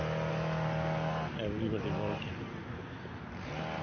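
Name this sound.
garden power tool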